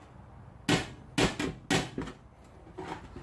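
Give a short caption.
Pliers clicking, scraping and knocking against the steel pan of a ride-on mower seat as the old cover is pried off its edge.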